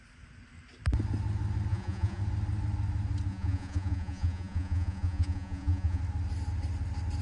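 An engine kicks in suddenly with a sharp clank about half a second in and then runs steadily with an even low pulse, during a jump-start of a Timberjack 230 skidder off a pickup truck.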